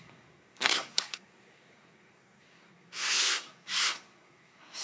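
Eating yakisoba: a brief paper-bag rustle about a second in, then three short slurps of noodles from a bowl held to the mouth.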